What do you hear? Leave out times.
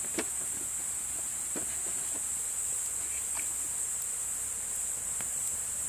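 Steady high-pitched chorus of insects, with scattered light clicks and knocks.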